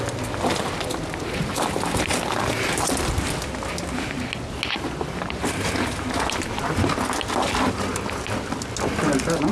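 Footsteps scuffing and crunching on a dusty, debris-strewn dirt floor, with scattered short clicks and knocks at irregular intervals.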